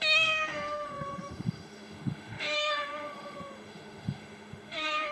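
White cockatoo mimicking a cat's meow: three drawn-out meows, about two and a half seconds apart, each falling in pitch.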